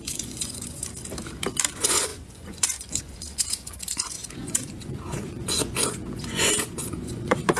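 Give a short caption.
Close-miked eating: chewing and biting, with irregular sharp clicks of utensils against a dish.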